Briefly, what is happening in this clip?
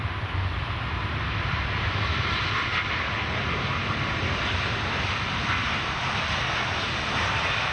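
Airbus A350-900's Rolls-Royce Trent XWB jet engines at takeoff thrust as the airliner accelerates down the runway.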